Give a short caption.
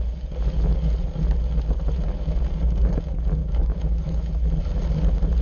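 Steady low rumble of bicycle tyres rolling over a gravel road, mixed with wind buffeting the microphone of a bike-mounted camera.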